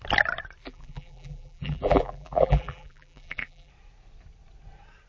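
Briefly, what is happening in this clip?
Muffled underwater noise from a submerged action camera.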